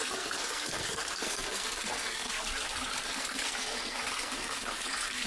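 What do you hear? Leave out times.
Steady rush of water flowing in an open drainage ditch.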